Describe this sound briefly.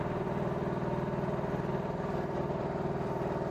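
Mygale 500 micro-excavator's engine running steadily while its hydraulic boom and arm are worked to lift a hanging car engine.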